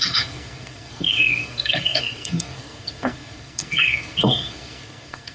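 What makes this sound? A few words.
keyboard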